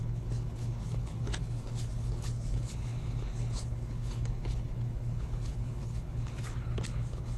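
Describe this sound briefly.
Baseball trading cards flipped through and slid against each other by hand: faint scattered flicks and slides of card stock over a steady low hum.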